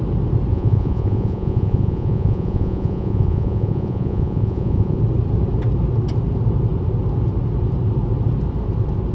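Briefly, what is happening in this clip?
A car driving at steady highway speed: a continuous low rumble of road and engine noise with no change in pace.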